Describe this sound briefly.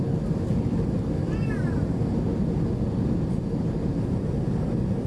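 Steady low rumble of airflow and the CFM56 jet engines inside the cabin of an Airbus A320-214 descending on approach, with a faint steady hum running through it.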